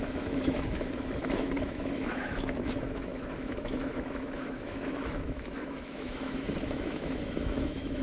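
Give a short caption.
Mountain bike, a Specialized Stumpjumper EVO, rolling along a dirt trail. A steady hum runs under scattered clicks and knocks from the bike rattling over the ground, with wind rush on the chest-mounted camera.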